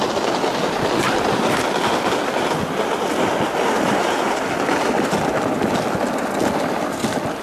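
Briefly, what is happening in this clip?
Steady crunching and scraping of footsteps over crusted snow on lake ice, thick with small irregular clicks and a few sharper ticks.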